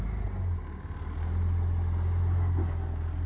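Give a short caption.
Jeep Wrangler JK Unlimited's V6 engine rumbling at low revs as it rock-crawls over boulders, swelling and easing with the throttle.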